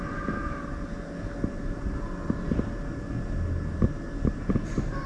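Low, steady vehicle rumble with wind on the microphone, and a few light clicks in the second half.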